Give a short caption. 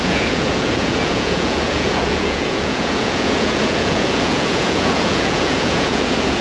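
Steady road and wind noise of a car driving along a city street: an even low rumble with a hiss over it.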